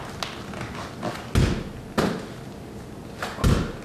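A light ball thrown against an indoor wall and caught in wall-ball reps: two sharp thuds about two seconds apart, with fainter knocks between them.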